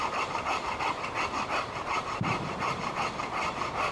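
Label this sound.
hand saw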